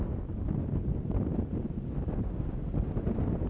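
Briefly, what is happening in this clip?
Strong storm wind buffeting the microphone in gusts that swell and ease, over the rush of rough, whitecapped water around a sailboat.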